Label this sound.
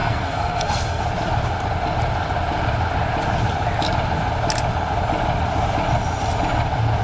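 diesel locomotive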